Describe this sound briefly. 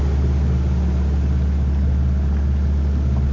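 Small river boat's engine running steadily under way, a constant low drone.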